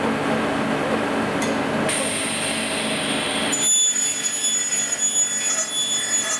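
Machinery of an aluminium profile production line running, a steady low hum at first; from about three and a half seconds in, high, thin metallic whining tones ride over it.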